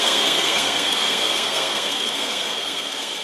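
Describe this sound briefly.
Machinery running.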